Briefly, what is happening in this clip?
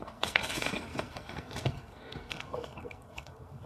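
Paper banknotes rustling and a clear plastic binder envelope crinkling as cash is handled and slipped inside, with irregular light clicks and taps.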